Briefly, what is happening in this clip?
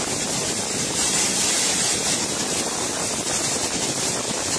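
Floodwater rushing, a steady loud noise that does not let up.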